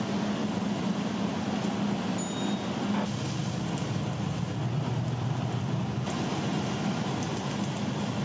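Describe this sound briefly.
Busy commercial-kitchen noise: a loud, steady roar and low hum from the cooking and ventilation equipment, with a few light clinks of utensils and dishes.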